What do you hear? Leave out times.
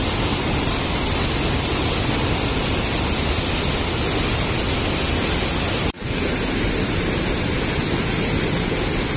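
Mountain stream and small waterfall rushing over rocks.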